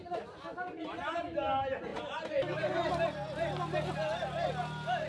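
Several young men shouting and talking over one another during a scuffle. A steady low hum joins from about two and a half seconds in and stops near the end.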